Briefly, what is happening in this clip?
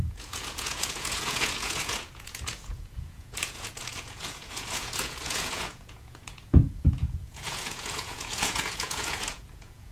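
Crinkly packaging being handled while foam stress balls are taken out, in three long rustling stretches. A few dull thumps fall between them.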